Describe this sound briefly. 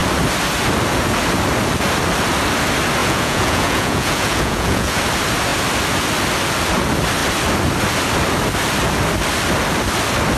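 Tube fiber laser cutting 1.5-inch square tubing: a loud, steady rushing hiss from the cutting head's assist-gas jet and the running machine.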